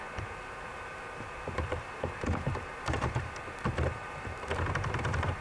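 Computer keyboard typing: irregular clacking keystrokes starting about one and a half seconds in, over a faint steady background hum.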